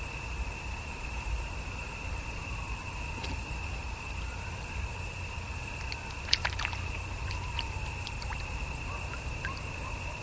Hlubocepy Lake and swans
HluboÄepy Lake at night. 5 min. walk from the railway bridge. Two swans are begging for a piece of bread and hissing to threaten me. Crickets and cicades chirping as if we are somewhere in The Carpatian Mountains. The 18 meter deep little lake created in 1907 strong watersource in the stone quarry. One of the best places in Prague for swimming.
Prague-Prague, Czech Republic, 28 August 2008